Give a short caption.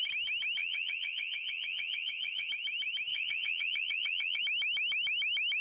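LRAD long-range acoustic device sounding its high-pitched alert tone.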